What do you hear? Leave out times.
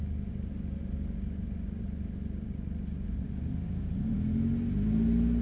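Car being driven.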